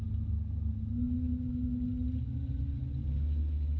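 Bayliner 742 motorboat's engine running under way, towing a wakeboarder: a steady low drone whose pitch climbs a little between about one and three seconds in as the engine speeds up.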